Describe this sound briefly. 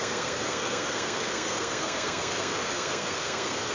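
Large waterfall plunging through a narrow rock gorge: a loud, steady rush of falling water.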